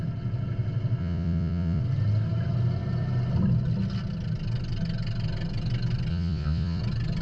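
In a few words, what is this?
engine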